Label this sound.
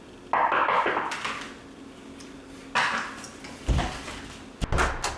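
door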